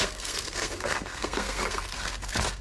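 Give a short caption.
Clear plastic packaging of a magnetic sticks toy set crinkling and rustling as it is handled and opened.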